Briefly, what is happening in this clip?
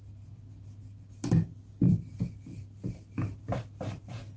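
Wooden rolling pin rolled back and forth over thin dough on a stone countertop: irregular rubbing strokes with knocks of the wood on the stone.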